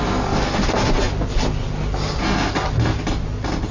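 Handling noise from the open green plastic housing of a dosimeter charger being picked up and turned over in the hands. Rubbing and rustling, with small knocks about a second in and again near three seconds.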